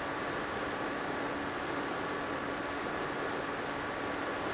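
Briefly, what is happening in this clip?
Steady rush of airflow over the onboard camera's microphone on a Firstar 2000 V2 FPV glider in flight.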